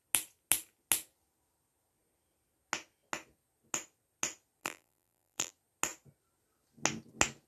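Snapper fidget toy being flexed, giving sharp plastic snaps. There are four quick snaps, a short pause, then about ten more at roughly half-second spacing, with a little handling noise around the loudest one near the end.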